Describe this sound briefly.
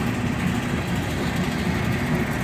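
Freight train hopper cars rolling past at trackside, a steady rumble of steel wheels on the rails.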